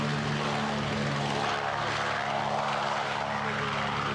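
Consolidated PBY Catalina's twin radial engines running as it rolls along the runway: a steady low drone with propeller rush over it.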